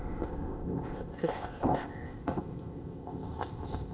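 Cardboard rubbing as the snug lid of an Apple iPad box is slid off its base, with three light knocks, the sharpest just under two seconds in.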